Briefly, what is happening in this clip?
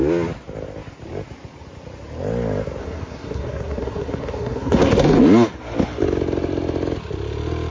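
GasGas two-stroke enduro motorcycle revved hard in short bursts while picking its way up a steep, rooty trail. About half a dozen sharp revs rise steeply in pitch and fall back to a lower burble between them.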